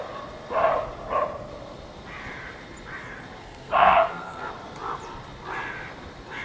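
Roe deer barking: a series of short, harsh, dog-like barks, the loudest about three and a half seconds in, with fainter calls in between.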